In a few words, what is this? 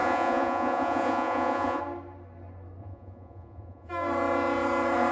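ship horn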